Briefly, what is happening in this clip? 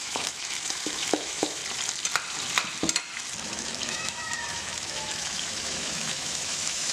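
Giant snails frying in a pan on a gas stove.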